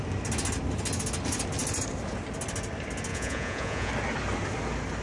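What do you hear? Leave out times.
Semi truck's diesel engine running under way, heard from inside the cab, with many rattles and clunks throughout.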